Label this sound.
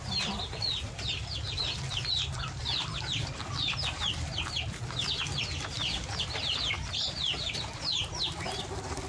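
animal peeps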